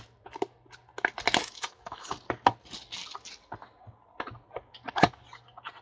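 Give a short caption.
Trading-card packaging being opened and cards handled by hand: irregular rustling, crinkling and tearing with many small clicks, in uneven spurts.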